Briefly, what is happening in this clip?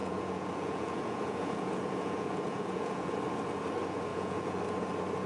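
Cabin noise of a Saab 340B twin turboprop on its descent to land: its General Electric CT7 turboprop engines and propellers make a steady drone, heard from inside the cabin.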